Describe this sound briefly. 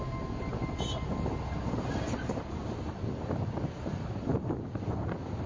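Steady road and wind noise from a moving vehicle, heard from on board.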